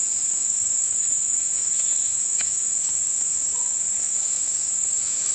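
Steady, high-pitched drone of insects, with a few faint clicks.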